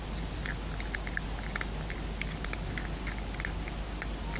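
A cat chewing a caught mouse: faint, irregular crunching and clicking, with a couple of sharper cracks.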